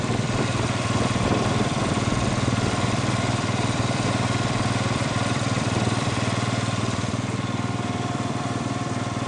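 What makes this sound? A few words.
garden tractor engine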